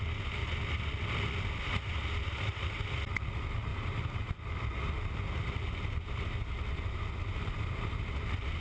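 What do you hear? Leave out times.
Motorcycle at steady highway speed: a constant rush of wind on the bike-mounted camera microphone, mixed with engine and road noise.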